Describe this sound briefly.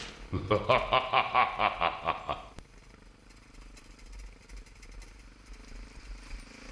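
Motorcycle ride on a gravel road: steady engine and wind noise on the microphone.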